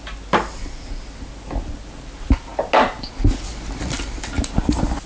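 Cardstock being trimmed and handled on a hard worktop: a few light knocks and taps of paper and tools set down, with a short swish of a cut about halfway through.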